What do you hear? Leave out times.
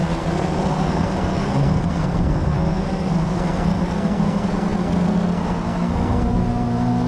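Electric motors and propellers of a small multirotor drone humming steadily as it flies, rising and falling in pitch as the throttle changes, heard close up from the camera mounted on the craft.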